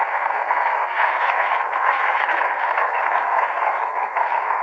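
Steady hiss, like radio static, with faint ticks scattered through it.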